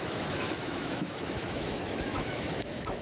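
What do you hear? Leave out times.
Floodwater rushing in a steady, loud wash of water noise, with wind on the microphone.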